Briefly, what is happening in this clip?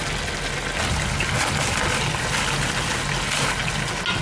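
A spoon clicks and scrapes against a frying pan while minced pork and sauce are stirred.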